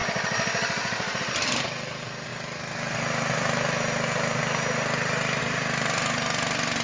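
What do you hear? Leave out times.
Small engine running the fish-feed pellet machine, with a rapid, even chugging.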